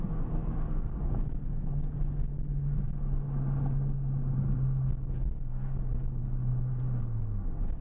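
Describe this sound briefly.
BMW Mini's 1.6-litre four-cylinder petrol engine pulling along the road, heard from inside the cabin over tyre and road rumble.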